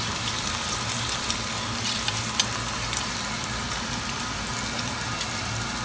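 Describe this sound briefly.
Raw shrimp frying in hot oil in a nonstick pan.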